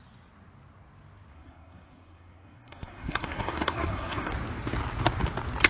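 Skateboard wheels rolling on concrete, starting suddenly about two and a half seconds in after a faint low rumble, with several sharp clacks of the board and trucks.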